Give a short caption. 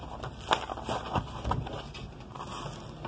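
Diamond painting canvas and its stiff plastic protective film rustling, crinkling and scraping as hands flatten and handle it, with many small crackles throughout.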